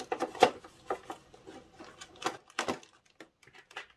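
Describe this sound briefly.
Nail-strip sample packets and a white packaging tray being handled.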